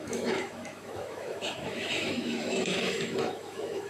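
A small die-cast toy car pushed by hand across a tabletop: faint rolling of its little wheels with a few light clicks and scrapes.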